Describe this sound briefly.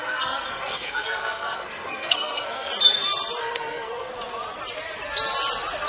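Basketball game in a large gym: a ball bouncing on the hardwood court among players' and spectators' voices calling out, with the hall's echo.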